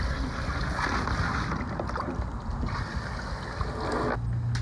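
Water running from a garden hose through a water-balloon filler into a cooler of water, a steady hiss that cuts off suddenly about four seconds in.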